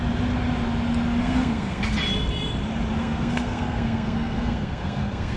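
Steady road traffic rumble with a vehicle engine hum that holds, breaks off about one and a half seconds in, and comes back for a few seconds. A single sharp tick about three and a half seconds in.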